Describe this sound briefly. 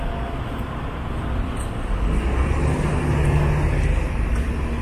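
Road traffic.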